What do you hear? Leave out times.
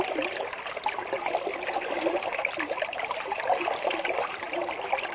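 Small shallow stream trickling and splashing over a low rock step into a pool, a steady unbroken babble of running water.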